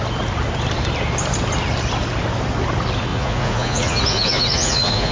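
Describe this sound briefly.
Steady rush of stream water.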